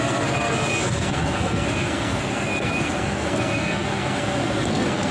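Kobelco SK220 excavator's diesel engine running steadily while its alarm sounds four short high beeps about a second apart, stopping about three and a half seconds in. A couple of sharp knocks near the end.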